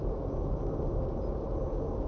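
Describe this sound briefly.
Steady low rumble of a car driving: tyre and engine noise heard from inside the cabin through a dashcam microphone.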